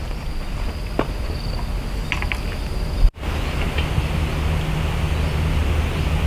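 Insects calling in a steady high-pitched tone over a low rumble of wind on the microphone, with a few light clicks. The insect tone stops at a brief dropout about three seconds in, and only the low rumble continues after it.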